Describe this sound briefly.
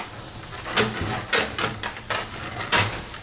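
Hands sweeping and spreading sprouted green malt across a wooden drying bed.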